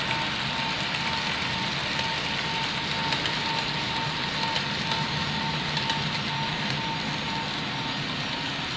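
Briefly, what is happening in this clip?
Model freight train rolling along the layout track: a steady hiss of small wheels running on the rails, with a steady high hum.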